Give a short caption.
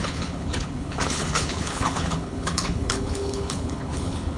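A tripod being handled and lifted out of its box.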